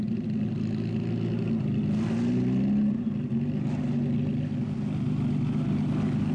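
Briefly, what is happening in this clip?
Ferrari F50's V12 idling, with several short throttle blips that rise and fall in pitch.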